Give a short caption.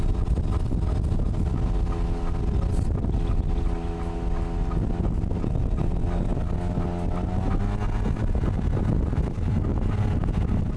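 The camera vehicle's engine running as it drives along, with a heavy rumble of road and wind noise.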